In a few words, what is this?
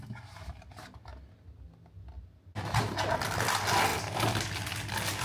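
plastic packaging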